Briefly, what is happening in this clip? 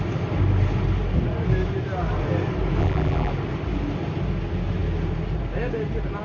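Vehicle engine running with a steady low rumble, heard from inside the cab while crawling in dense traffic, with people's voices around it.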